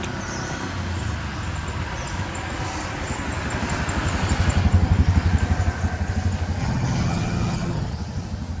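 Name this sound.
motor vehicle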